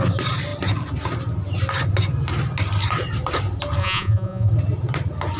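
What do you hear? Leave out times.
A spoon stirring thick cake batter in a bowl, blending in green pandan paste: irregular scraping strokes with sharp clicks of the spoon against the bowl's side.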